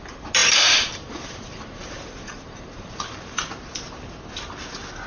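Eating sounds from a man at a meal: one sharp mouth smack under a second in, then a few faint, scattered clicks of quiet chewing.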